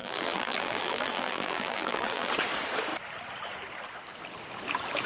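Water sloshing and splashing in a small stream, with scattered light knocks; it turns quieter about three seconds in.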